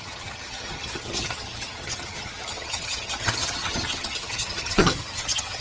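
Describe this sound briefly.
Water running from a kitchen faucet into a plastic tub in the sink, filling it, with three dull knocks along the way.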